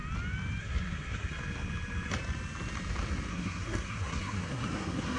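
Brushless electric motor and propeller of an E-flite Air Tractor 1.5m RC plane whining up in pitch as throttle is added, then holding a steady whine as the plane taxis along the runway after landing. Wind rumbles on the microphone, and there is one sharp click near the middle.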